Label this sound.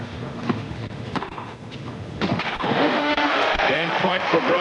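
tennis rally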